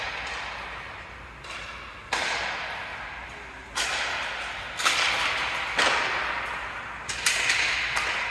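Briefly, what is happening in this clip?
Ice hockey play: skates scraping and carving the ice in repeated hissing strokes, each starting sharply and fading, with sharp knocks and thuds from sticks, puck and boards.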